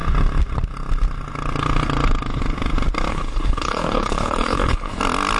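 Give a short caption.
Kawasaki KX450F single-cylinder four-stroke motocross engine being ridden hard, its pitch repeatedly climbing under throttle and dropping at gear changes and corners. Wind buffeting and knocks from the bike-mounted camera run through it.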